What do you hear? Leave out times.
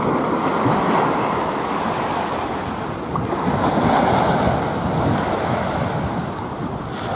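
Small sea waves breaking and washing up a sandy, shell-covered shore.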